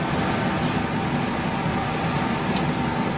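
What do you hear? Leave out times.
A steady mechanical drone with a faint high whine and a lower hum, with a few light clicks.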